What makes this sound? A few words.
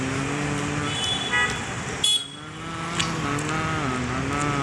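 road traffic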